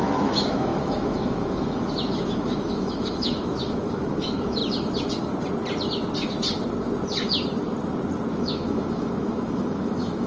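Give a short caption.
Small birds chirping: many short high chirps scattered throughout and a few thin high rising calls, over a steady low background rumble.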